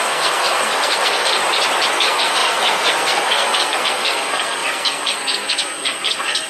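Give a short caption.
Forest ambience.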